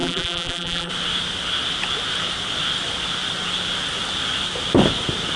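A steady high-pitched animal chorus over light water sloshing, broken by a sharp knock a little past four and a half seconds in and a smaller one about a second later as the small boat's hull bumps on its trailer while being pushed off into floodwater.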